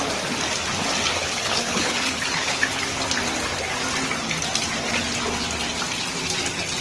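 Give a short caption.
Rain pouring down, with water running and splashing on wet ground and plastic sheeting: a steady hiss with a dense patter of drops.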